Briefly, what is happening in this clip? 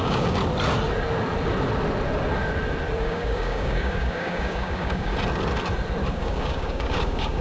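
Engine of an old vibratory roller running as it drives over loose dirt fill.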